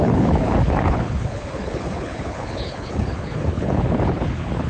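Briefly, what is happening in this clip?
Ocean surf breaking and washing up the shore, with wind buffeting the microphone.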